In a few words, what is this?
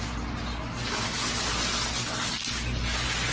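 mixer beaters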